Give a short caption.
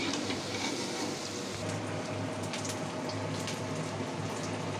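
Hot oil sizzling as roti-and-potato cutlets deep-fry in a steel kadai, with a slotted spoon clicking against the pan several times.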